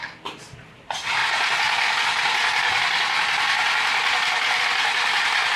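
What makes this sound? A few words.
toy bulldozer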